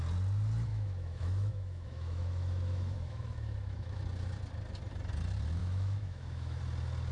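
Diesel engine of a wheel loader running with a deep rumble that swells and eases several times as the machine moves and works its bucket.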